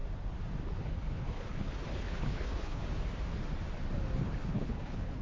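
Ocean surf washing onto a sandy beach, a steady hiss that swells a little in the middle, with wind buffeting the microphone as a constant low rumble.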